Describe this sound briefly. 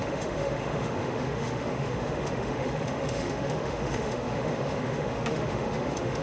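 Warner & Swasey 5A saddle turret lathe running under power: a steady gear-drive hum with scattered light ticks.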